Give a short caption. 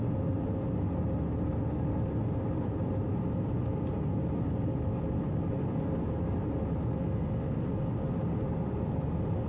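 Airbus A320 jet engines running at climb power, heard inside the passenger cabin as the aircraft climbs after takeoff: a loud, steady, deep rumble with a steady hum through it.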